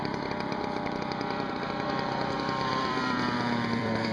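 Propeller engine of a radio-controlled scale Junkers Ju 87 Stuka model running, a steady buzz whose pitch slowly falls from about halfway in.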